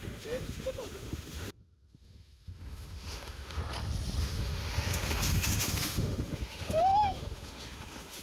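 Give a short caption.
Mountain bikes rolling over a dry, leaf-covered dirt trail, tyres crunching through fallen leaves, with wind buffeting the microphone.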